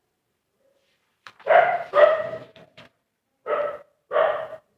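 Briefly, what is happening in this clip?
A dog barking: about six short barks with silent gaps between them.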